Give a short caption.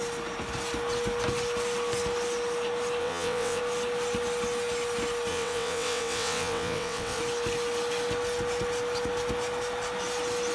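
Shop vacuum running with a steady high whine as its hose nozzle is worked over the felt wheel-well liner, sucking loosened dirt out of the fibres.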